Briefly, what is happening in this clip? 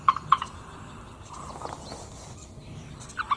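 An animal call at the pond.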